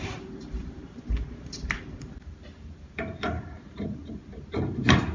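Scattered light knocks and rustles of handling and movement, coming more often and louder in the second half.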